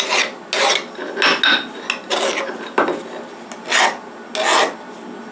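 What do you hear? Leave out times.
Flat hand file scraping across the sharp edges of a freshly milled metal block held in a vise.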